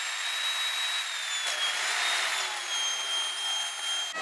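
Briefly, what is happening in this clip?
Jet airliner engine noise.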